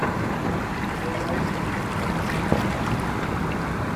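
A boat under way: its motor running with a steady low hum, and wind buffeting the microphone.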